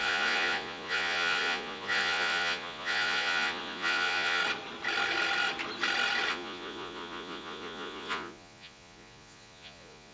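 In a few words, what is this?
crossing bell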